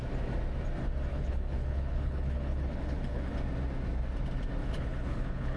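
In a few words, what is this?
truck engine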